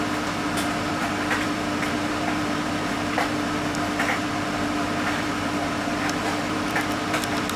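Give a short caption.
Steady machine hum with one constant low tone, with a few faint metal clicks of a hex key turning a screw in an air rifle's breech.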